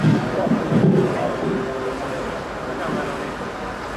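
A man's voice in a few short, indistinct calls over a steady outdoor background hiss; the loudest come in the first second or so.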